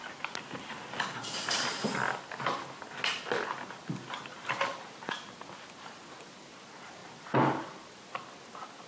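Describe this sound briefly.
A cardboard butter carton being opened by hand and a wrapped stick of butter pulled out: scattered small clicks and paper rustling.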